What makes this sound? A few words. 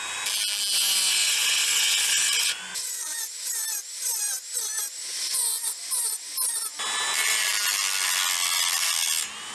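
rotary tool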